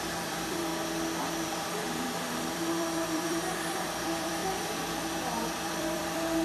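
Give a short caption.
Dental suction equipment running with a steady hiss and hum.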